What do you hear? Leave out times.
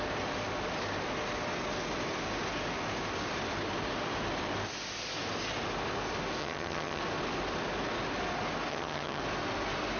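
Homag BMG 512 five-axis CNC machining centre running on a wooden workpiece: a loud, steady, dense machine noise.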